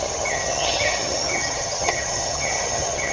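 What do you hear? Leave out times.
Bush ambience: a steady high insect drone.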